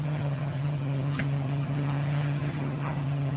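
A steady low hum over faint background noise, with a single faint click about one and a half seconds in.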